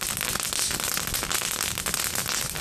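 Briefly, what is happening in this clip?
Campfire crackling: a few scattered snaps.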